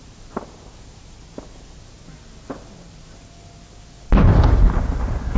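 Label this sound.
firework shell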